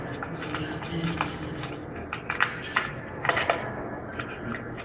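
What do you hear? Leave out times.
Parrot making a quick, irregular series of small clicks and taps.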